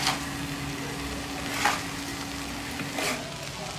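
Filling stir-frying in a pan with a steady sizzle, and a metal spatula scraping and turning it about every second and a half.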